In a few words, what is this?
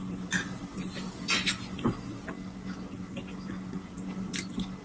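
cutlery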